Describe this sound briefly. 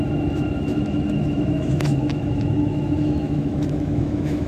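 Dubai Metro train running through a tunnel, heard from inside the car: a steady rumble of wheels on rail under a low, even electric motor hum.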